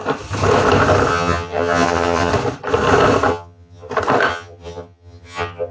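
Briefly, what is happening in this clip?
Hard plastic toy wagon being handled: its lid and pull handle knocking, clicking and scraping, with stretches of rustling rubbing and many sharp clicks.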